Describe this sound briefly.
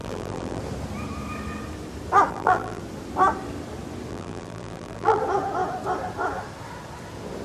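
A dog barking in short, fairly high-pitched calls in irregular bouts, with a few longer drawn-out calls among them, over a steady background hiss.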